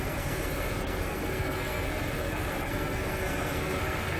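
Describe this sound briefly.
Diesel locomotive engine running with a steady drone as it hauls passenger carriages slowly through the yard.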